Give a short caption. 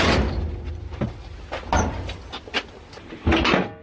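Old clothes dryer being dismantled by hand: repeated sharp knocks, clanks and rattles of its sheet-metal cabinet and control console being pried loose and lifted off.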